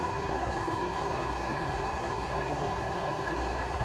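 Steady machine hum with several held tones over an even background noise, unchanging throughout.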